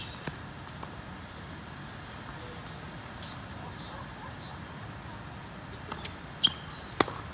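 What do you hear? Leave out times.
Tennis ball struck by rackets and bouncing on the court.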